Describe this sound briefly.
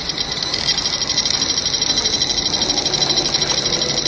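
Cornet electrosmog meter's audio indicator in RF mode, giving a steady fast buzz with a high whine as it picks up the 2.4 GHz Bluetooth radio of wireless earbuds.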